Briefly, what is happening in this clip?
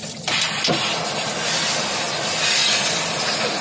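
Water from a camping-shower hose spraying onto a pony's wet coat as it is washed down: a steady hiss that swells and fades as the spray moves.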